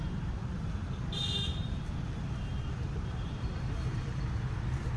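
Street traffic: a steady low engine rumble, with a brief high vehicle horn toot about one and a half seconds in.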